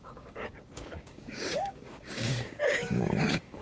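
A woman's stifled laughter: breathy giggles and gasps with a few short squeaky rising notes, getting louder in the second half.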